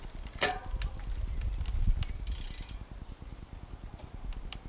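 Bicycle drivetrain worked by hand in a repair stand: the crank is turned to run the newly joined chain over the chainring and cassette, with a few sharp metallic clicks and a brief hiss about two and a half seconds in.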